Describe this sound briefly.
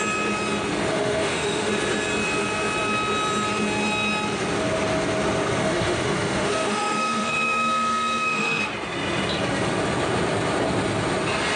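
Band saw ripping a glued-up panel of mixed wood strips into narrow strips.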